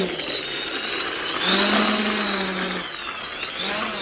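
Electric ducted fan of a Dynam Meteor V3 RC jet, a 12-blade 70mm fan on a Detrum 2600KV brushless motor, whining in throttle bursts: one dying off just after the start, another about one and a half seconds in that lasts a little over a second, and a short one near the end.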